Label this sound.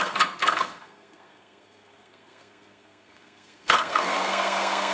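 sewing machine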